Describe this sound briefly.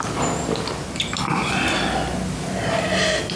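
A man sipping from a clay mug: soft slurps and swallows, with a few sharp clicks.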